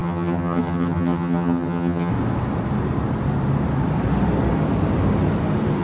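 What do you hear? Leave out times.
Street traffic.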